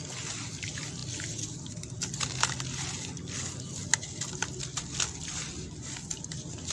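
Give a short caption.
Wet, crumbly sand-and-cement block being broken and squeezed by hand over a basin of water: gritty crunching with many small sharp crackles, and crumbs and grains dropping into the water.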